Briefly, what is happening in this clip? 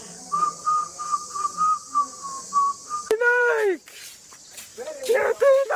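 A person whistling a tune: one clear note that wanders up and down in short phrases with brief breaks between them.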